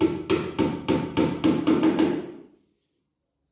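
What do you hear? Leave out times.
Hammer blows on a wooden frame board mounted on a wall, likely driving a nail.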